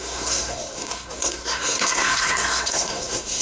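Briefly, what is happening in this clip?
Light handling of a ribbon-covered spiral notebook being lifted and turned on a cloth: faint rustling with a few sharp taps.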